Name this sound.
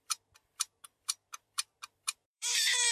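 clock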